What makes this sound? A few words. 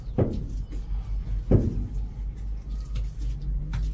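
knock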